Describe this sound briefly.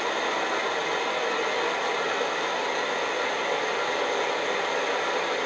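Optimus 111 paraffin pressure stove's roarer burner running steadily at full flame under a kettle, an even rushing noise.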